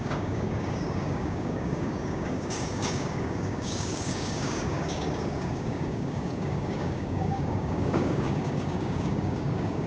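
Freight train's tank wagons rolling past on the rails, a steady rumble of wheels and bogies. There are two brief high-pitched hisses about three and four seconds in.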